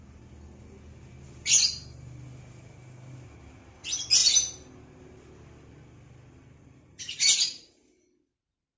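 Caged lovebird giving three short, shrill calls about two and a half seconds apart, the second and third each broken into two parts, over a faint low hum. All sound stops abruptly shortly after the last call.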